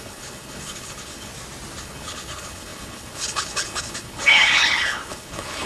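A domestic cat meows once, a single short call about four seconds in. A few faint light clicks come just before it, after a quiet stretch.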